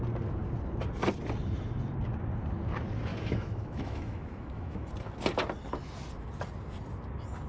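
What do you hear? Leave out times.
Wooden dunnage beams knocking and clattering as they are handled and laid down, with several sharp knocks scattered through. Under them runs a steady low engine rumble.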